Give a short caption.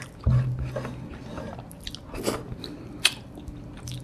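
Close-up eating sounds of a person chewing chicken and rice picked off the bone by hand.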